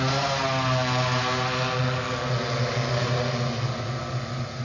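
Multirotor crop-spraying drone's propellers humming steadily as it flies over the paddy, with a slight waver in pitch early on and growing fainter near the end.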